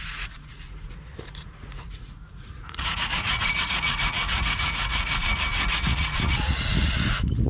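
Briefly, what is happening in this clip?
Wire brush scrubbing rust and dirt off a car's rear wheel hub face in quick, rasping strokes, cleaning the mating surface so a new brake disc sits flush.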